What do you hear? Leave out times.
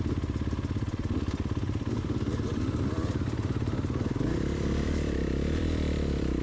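Honda CRF300 enduro motorcycle engine running under way, its pitch rising and falling as the throttle is worked.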